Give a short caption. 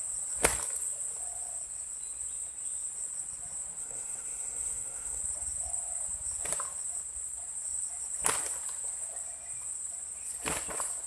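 Insects shrilling in one steady, high-pitched tone, faint overall, with a few sharp clicks scattered through.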